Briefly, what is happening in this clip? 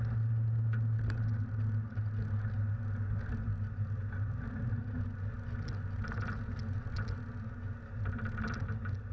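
Mazda MX-5 NA convertible driving with the top down: its four-cylinder engine running at a steady pitch under wind and road noise, with scattered short clicks.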